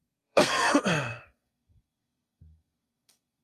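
A man clearing his throat once, a loud burst of about a second.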